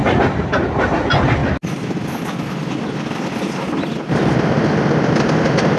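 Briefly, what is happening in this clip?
Pakistan Railways passenger train running, heard from the open door at the rear of the train: a steady rumble of wheels on the track with a continuous fine clatter over the rail joints and points.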